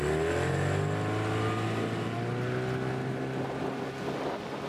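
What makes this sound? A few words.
outboard motor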